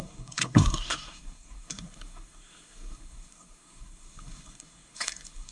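Knocks and clicks of a freshly caught fish being handled and unhooked on a plastic fishing kayak, with a loud thump about half a second in.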